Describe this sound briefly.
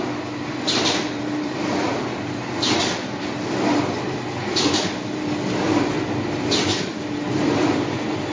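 Paper straw making machine running.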